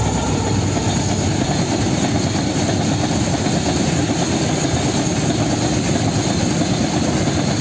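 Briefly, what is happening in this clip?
An Indian Railways goods train passes close by at speed.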